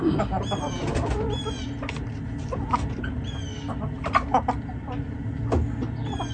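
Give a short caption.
Asil chickens clucking and calling as they peck at food.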